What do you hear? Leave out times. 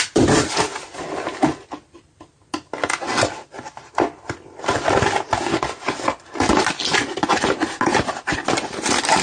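Small cardboard box being opened and handled by hand: irregular scraping, rubbing and tearing of cardboard flaps.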